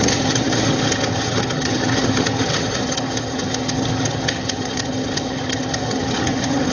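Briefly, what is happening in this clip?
Shielded metal arc (stick) welding with a 1/8" 7018 electrode at 119 amps, DC electrode positive, the arc crackling steadily while running a cover pass on steel pipe.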